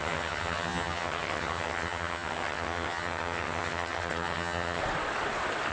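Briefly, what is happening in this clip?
Fast-flowing river rushing over rocks, a steady noise of running water, with a few low thumps now and then.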